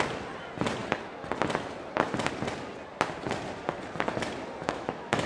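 Aerial fireworks going off: many sharp, irregular bangs and pops, several a second.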